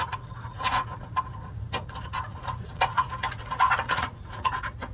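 Irregular light clicks, taps and scrapes, roughly two or three a second, from hand and tool work on the RV slide room's metal mechanism as the nylon bearing pads are worked into line. A low steady hum runs underneath.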